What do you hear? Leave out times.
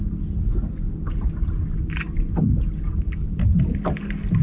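Small waves lapping and slapping against the hull of a drifting skiff in frequent, irregular knocks, over a steady low hum.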